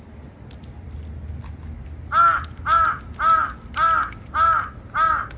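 A crow cawing six times in a steady series, the calls a little over half a second apart, over a low background rumble.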